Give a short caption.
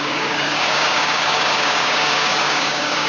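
A diesel engine running steadily, a constant low hum under an even noisy wash.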